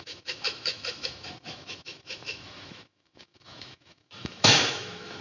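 Salt being shaken from a shaker into a cooking pot: quick rattling shakes, about four or five a second, for roughly three seconds. After a short pause, a sudden brief burst of noise comes near the end.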